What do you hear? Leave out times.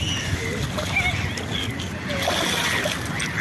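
Mallards calling now and then with short quacks while they feed, and water splashing as some of them chase each other.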